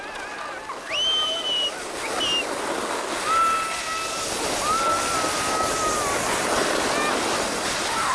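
Children squealing and crying out in long, high, held yells as they ride a sled down a snowy hill, with a sharp squeal about a second in. A steady rushing hiss grows under the yells as the sled picks up speed.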